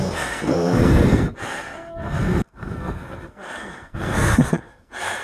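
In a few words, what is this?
breathing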